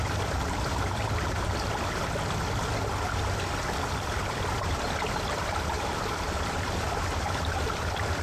burg/wupper, mühlendamm: bach - the city, the country & me: creek
the city, the country & me: october 15, 2011
Solingen, Germany